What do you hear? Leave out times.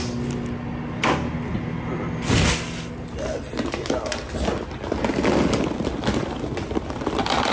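Kitchen handling clatter and knocks.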